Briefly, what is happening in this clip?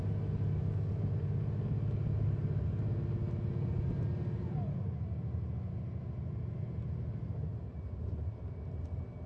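Cummins ISL9 inline-six turbo diesel of a NABI 40-foot transit bus, heard from inside the cabin while the bus is under way.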